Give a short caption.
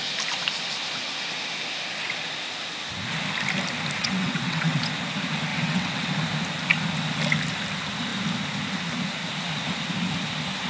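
Shallow water lapping and trickling over a wet rock at the edge of a tidal mudflat, a steady wash with a few small drips and ticks.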